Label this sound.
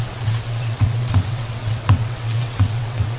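woodpecker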